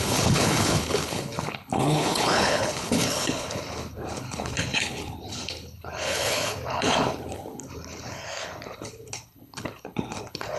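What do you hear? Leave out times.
A person breathing in sharply and sniffling against the burn of 2x-spicy Korean noodles, with mouth sounds between breaths.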